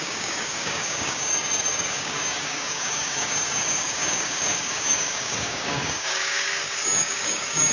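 Angle grinder with an abrasive disc grinding rust off a steel pipe wrench: a steady grinding hiss with a high motor whine on top.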